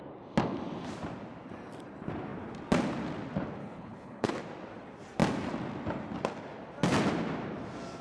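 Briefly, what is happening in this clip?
Fireworks bursting overhead.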